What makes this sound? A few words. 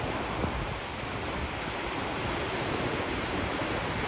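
ocean waves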